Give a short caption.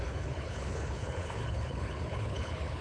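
Freight train boxcars and a tank car rolling past, their wheels on the rails making a steady low rumble.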